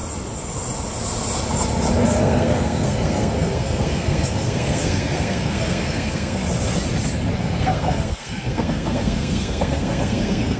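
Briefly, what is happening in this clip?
Two trains passing through a station at the same time, an ETR 460 Frecciabianca high-speed electric train and a freight train of covered wagons.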